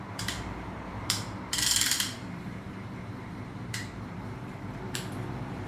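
Ratchet mechanism of a hand-operated reversible clamp clicking as its handle is worked: single sharp clicks, with a louder rattling run of clicks about one and a half seconds in.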